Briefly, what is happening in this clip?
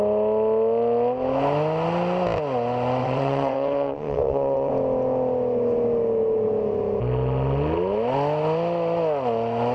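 BMW 335i's turbocharged 3.0-litre straight-six, heard through an AC Schnitzer rear silencer with stock catalytic converters, driven hard. The revs climb and fall several times as it accelerates and backs off, with a few abrupt cuts between runs.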